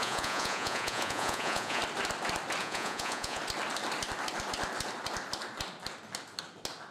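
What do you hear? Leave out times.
Audience applauding.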